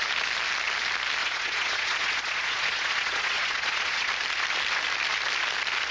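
Studio audience applauding steadily, an even wash of many hands clapping.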